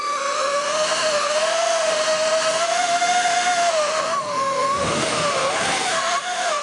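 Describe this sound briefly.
Drone motors and propellers whining in flight, starting suddenly as it lifts off.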